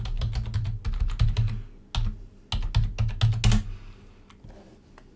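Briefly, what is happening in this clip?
Typing on a computer keyboard.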